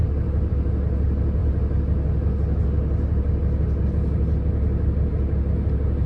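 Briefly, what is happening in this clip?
City bus standing with its engine idling: a steady low rumble with a constant hum, heard inside the passenger cabin.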